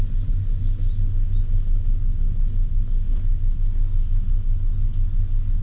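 Cat purring steadily while being stroked, a low, even purr that pulses about three times a second.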